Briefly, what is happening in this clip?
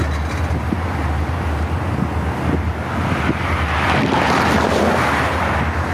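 Pair of EMD SD40-2 diesel locomotives, each with a 16-cylinder two-stroke engine, running as they approach pulling a freight train: a steady low engine drone.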